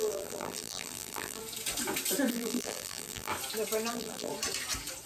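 Food sizzling as it fries in a pan on a gas stove, with sharp clinks of a metal ladle against the pan. Brief voices sound over it, loudest about two and a half seconds in and again near four seconds.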